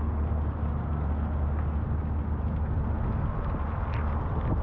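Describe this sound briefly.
Heavy rain pouring onto a city street, a dense steady hiss with a constant low rumble underneath.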